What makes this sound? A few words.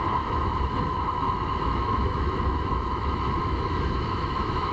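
longboard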